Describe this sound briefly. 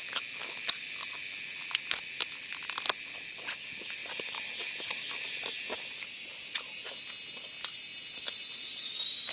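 Steady high-pitched chorus of forest insects.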